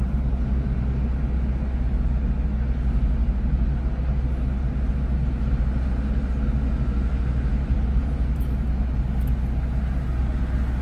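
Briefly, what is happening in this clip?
Steady freeway traffic noise: an even, continuous rumble of passing vehicles with a low hum underneath.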